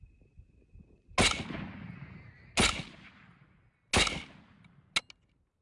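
Three rifle shots from a 27 Creedmoor Ackley Improved, each echoing, about a second and a half apart. A short sharp click follows near the end, as the rifle fails to cycle.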